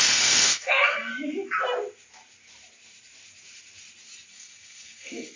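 Pressure cooker whistle going off: a loud rush of escaping steam that cuts off abruptly under a second in. Voices exclaim right after it, and a short voice sounds near the end.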